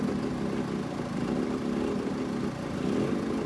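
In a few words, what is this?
engine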